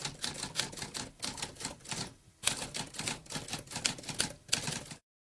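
Typewriter keys clacking in a quick run of keystrokes, with a short pause about halfway, stopping abruptly a little past four and a half seconds in.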